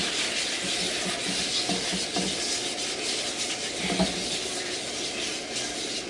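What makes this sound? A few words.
paper towel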